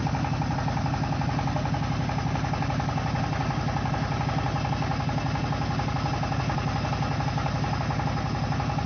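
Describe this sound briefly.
Stationary single-cylinder diesel engine driving a homemade bandsaw mill, running steadily at idle with a fast, even beat.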